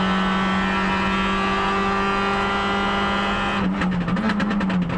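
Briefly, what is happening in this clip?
Peugeot 106 group N rally car's 1.6-litre four-cylinder engine heard from inside the cabin, running hard at high revs.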